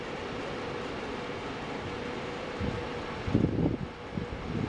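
ChS7 electric locomotive approaching: a steady whir of its cooling fans with a faint steady hum, growing slightly louder. From about three and a half seconds in, low gusts of wind buffet the microphone.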